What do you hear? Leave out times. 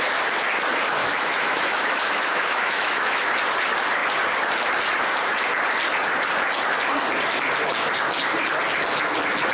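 Audience applauding.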